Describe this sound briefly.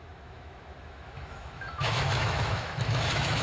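Canadian National diesel freight locomotives approaching with a low engine rumble.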